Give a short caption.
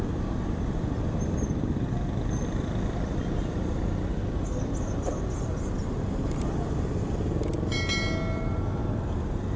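Steady city traffic noise heard from a moving motorcycle in a slow jam.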